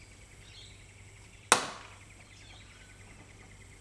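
Cutters snipping through a thin wire control rod: one sharp snap about two seconds in.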